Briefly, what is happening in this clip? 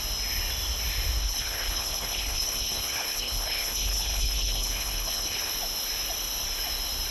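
Tropical forest insects calling in several steady high-pitched layers.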